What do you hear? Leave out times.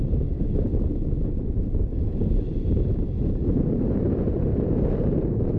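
Steady, loud wind rushing over the microphone of a camera mounted on a hang glider's wing in flight, a deep even rumble without breaks.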